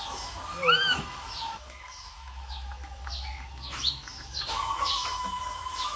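Small birds chirping, many short quick chirps repeated throughout. One brief rising-and-falling squeal stands out about a second in.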